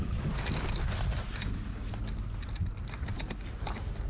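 Wind rumbling on the microphone, with scattered small clicks and knocks of the camera being handled as it moves about inside the boat.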